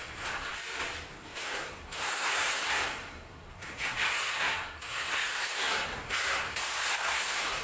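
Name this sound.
trowel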